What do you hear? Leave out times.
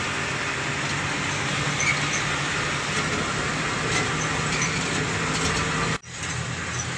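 Truck engine and road noise heard inside the cab while driving, a steady hum.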